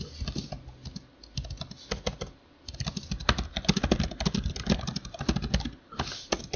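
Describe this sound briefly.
Membrane computer keyboard being typed on.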